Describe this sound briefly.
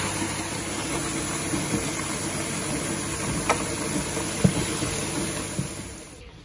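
Tap water running into a plastic washing-up bowl filling in a sink.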